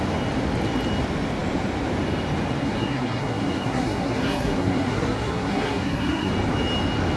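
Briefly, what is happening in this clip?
Steady outdoor city background: a low rumble of traffic.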